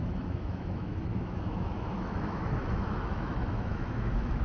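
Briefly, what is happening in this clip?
Road traffic.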